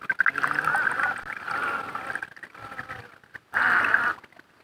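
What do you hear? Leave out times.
Hands and arms splashing and sloshing in a shallow muddy pool while digging and groping into a crab burrow, in irregular bursts with short pauses.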